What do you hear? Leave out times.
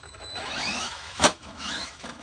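Traxxas Maxx RC monster truck's brushless electric motor whining in short bursts as it is driven.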